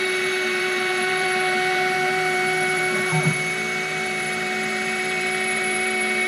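Spindle of a home-built CNC router running at steady speed while an engraving bit mills isolation tracks into a copper-clad PCB: a constant whine, with a lower hum that shifts pitch about halfway through.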